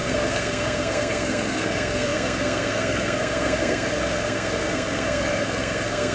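The engine of a DIY bandsaw mill running steadily at an even speed, with a low, regular pulsing beat.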